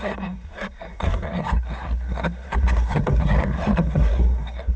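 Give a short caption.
Splashing, knocks and rubbing on a kayak while a white seabass is brought aboard and handled, coming in irregular loud spells after a quiet start.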